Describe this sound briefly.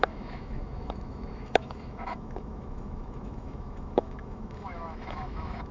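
Steady road and engine noise inside a moving car's cabin.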